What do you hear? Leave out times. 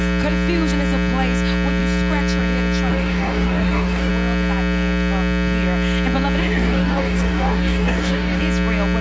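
Steady electrical mains hum with a dense stack of overtones, carried through the sound system or recording line.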